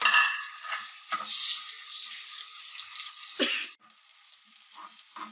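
Ginger-garlic paste sizzling in ghee on a hot tawa griddle while a metal spatula scrapes and stirs it. The sizzle cuts off suddenly about three and a half seconds in, leaving only a few faint scrapes.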